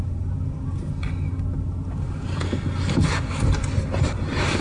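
A steady low hum, then from about two and a half seconds a mess tin cooking over a small folding stove's open fire: crackling and sizzling with a few dull knocks.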